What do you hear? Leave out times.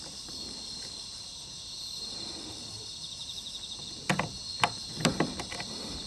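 A steady chorus of insects, with scattered sharp clicks and knocks over it, as a stiff combination dial and its fitting are worked by hand and fail to open.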